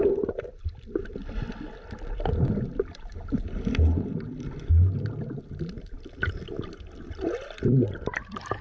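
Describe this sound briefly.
Seawater sloshing and gurgling around a GoPro held at the waterline as it dips in and out of the surface, with irregular splashes and low bumps.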